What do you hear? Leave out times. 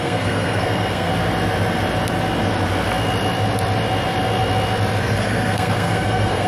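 Steady machine hum and hiss with a few faint clicks.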